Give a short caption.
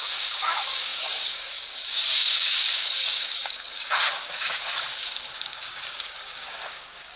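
Elephants drinking at a muddy waterhole: water splashing and sloshing as their trunks draw it up and pour it, in short irregular bursts.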